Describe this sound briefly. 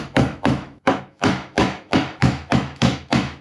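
Claw hammer driving nails into wooden floorboards.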